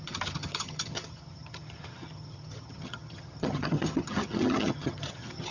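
Packing a wooden camp chest: light knocks and clicks as plates and gear are handled into it, then a loud knock and rattle about three and a half seconds in as a wooden tray of small items is set in on top.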